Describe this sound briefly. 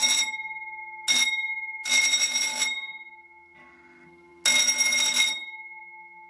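Restored electric school bell ringing in six bursts.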